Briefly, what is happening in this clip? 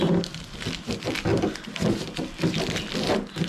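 Thin plastic sheeting crinkling and rustling as it is unfolded and handled, a dense run of irregular crackles.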